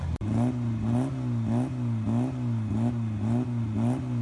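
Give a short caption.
Historic rally car engines revving at a stage start: one car leaves early on.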